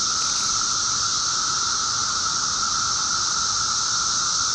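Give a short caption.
Chorus of periodical cicadas (Magicicada) in a mass emergence: a loud, steady, unbroken drone, a lower droning tone with a higher hiss layered over it.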